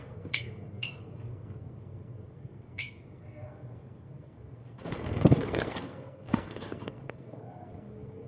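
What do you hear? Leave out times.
Caged lovebirds giving a few short, sharp, high-pitched chirps, between louder bursts of rustling, scuffling noise.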